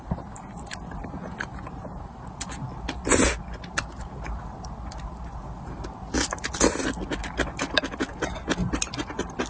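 Close-miked eating sounds of spicy instant noodles and kimchi: wet chewing and mouth clicks throughout, with a loud slurp about three seconds in and a denser run of smacking clicks in the last few seconds.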